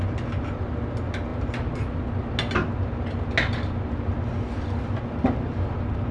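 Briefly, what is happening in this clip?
A metal knife scraping and tapping along the edge of a round clamshell waffle iron, trimming off batter.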